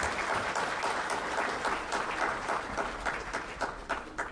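Audience applauding, a dense patter of hand claps that thins and dies away toward the end.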